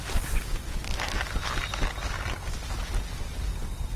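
Irregular rustling and scuffing of leaf litter and gear, over a steady low rumble.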